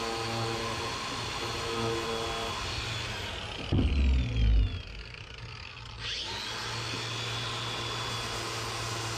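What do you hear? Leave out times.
Makita angle grinder with a wire wheel scrubbing the galvanized zinc coating off a small steel bushing.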